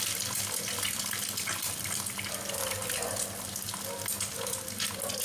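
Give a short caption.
Eggs frying in hot oil in a nonstick pan, just added: a steady sizzle with irregular crackling pops.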